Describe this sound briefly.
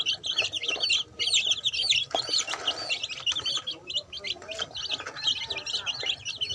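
A brood of chicks peeping nonstop, many high chirps overlapping, with scattered light taps as they peck at feed in a plastic tray.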